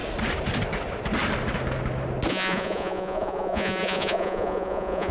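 Gunfire in several short rapid volleys, each a cluster of sharp cracks, the loudest volley about two and a half seconds in.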